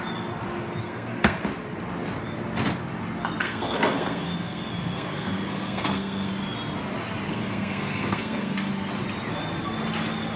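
Mini-bowling lane: steady background din with faint held tones, and a few sharp knocks about one, two and a half and three and a half seconds in as the ball strikes the pins and balls clunk through the ball return.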